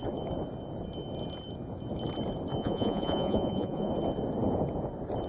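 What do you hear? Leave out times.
Old hardtail cross-country mountain bike rolling fast down a rough dirt track: skinny tyres crunching over gravel and the bike clattering and rattling over bumps in a continuous rumble.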